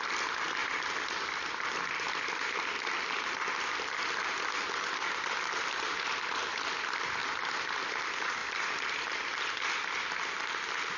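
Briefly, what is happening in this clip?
Audience applauding steadily in a concert hall.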